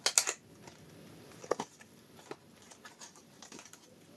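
Small clicks and taps of a cosmetics package being handled, the box of ampoules and its contents: a quick run of sharp ticks shortly after the start, two or three louder taps around the middle, then scattered faint ticks.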